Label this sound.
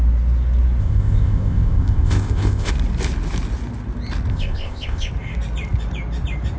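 trowel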